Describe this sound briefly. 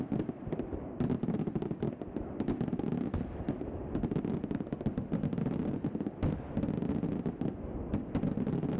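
Daytime fireworks barrage.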